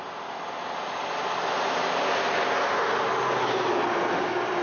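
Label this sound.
truck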